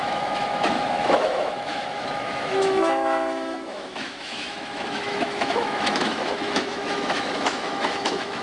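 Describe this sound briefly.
Diesel locomotive's horn sounding as the train nears.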